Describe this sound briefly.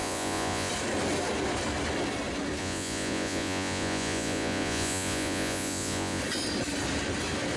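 Coal train's hopper cars rolling past close by: a loud, steady rumble and clatter of steel wheels on the rails.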